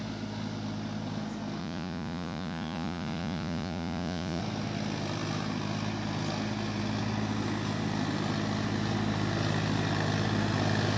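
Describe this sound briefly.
Sonalika 50 RX Sikander tractor's diesel engine running steadily under load while hauling a trolley piled high with grain sacks, a low even drone that grows louder as it comes close and passes.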